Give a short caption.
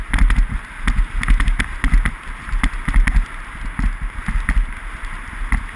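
Scraping and chattering of a rider's edges sliding fast over snow, picked up by a GoPro camera, with many sharp knocks and thuds from bumps in the snow.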